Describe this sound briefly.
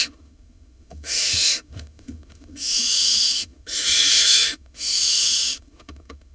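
Barn owl nestlings giving their hissing begging calls.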